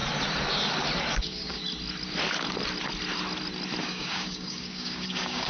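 An insect chirring as a faint, evenly pulsed high trill. There is a sharp knock about one and a half seconds in and a brief rustle about a second later.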